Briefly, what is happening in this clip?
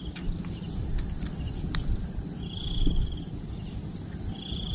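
Insects trilling steadily.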